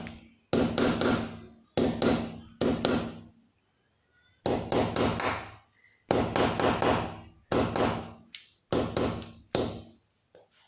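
A hammer tapping a nail held against a plastered masonry wall, in quick bursts of three to five sharp strikes with short pauses between, each strike ringing briefly. The nail is being knocked in at a pencil-marked spot to start the hole for a dynabolt anchor.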